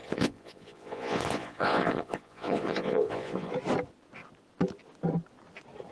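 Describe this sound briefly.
Boots crunching and shuffling on dry pine needles and leaf litter, with a few knocks and scrapes as a heavy timber post is raised and stood upright on a stone footing.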